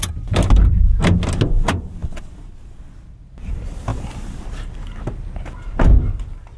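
Clicks and rustling as the driver's door of a Toyota car is opened and someone climbs out, then the door shut with one solid thud about six seconds in.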